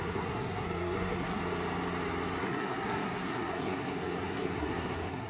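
White farm tractor's diesel engine running steadily while pulling a field cultivator through soil.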